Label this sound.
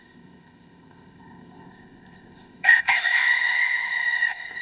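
rooster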